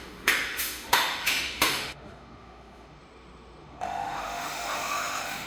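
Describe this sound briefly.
Capsule espresso machine: a few sharp clicks and knocks as it is handled.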